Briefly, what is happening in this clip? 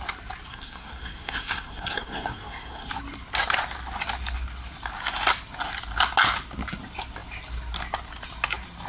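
Hands working a toy train out of its cardboard packaging, untwisting the wire twist-ties that hold it and shifting the card tray: irregular crinkling, rustling and small clicks.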